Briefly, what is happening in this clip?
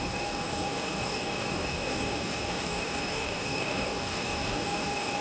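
Steady, loud jet turbine noise on an airport apron: an even roar with several steady, high-pitched whining tones, unchanging throughout.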